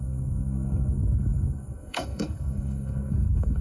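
A compound bow shot: the string is released with a sharp crack about halfway in, and a fainter smack follows about a quarter second later as the arrow strikes a block target 21 yards away.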